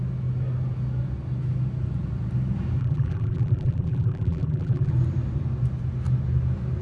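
Steady low mechanical rumble and hum, with a few faint scrapes and clicks from a small knife peeling sweet-potato skin.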